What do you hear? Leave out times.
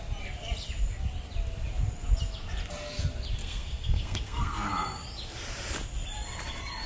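Rural outdoor ambience: wind rumbling on the microphone.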